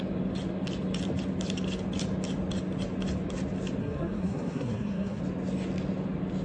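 Brass compression fitting parts being handled and screwed together by gloved fingers: faint metallic clicks and rubbing, thickest in the first half, over a steady low hum.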